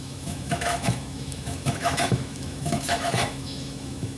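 Kitchen knife slicing pork belly on a wooden cutting board: faint, irregular knocks of the blade meeting the board, roughly two a second.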